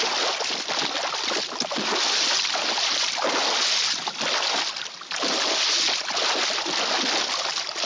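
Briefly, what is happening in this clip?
An animal splashing in water, with a continuous churn of quick splashes and sloshes that barely pauses, easing briefly a couple of times.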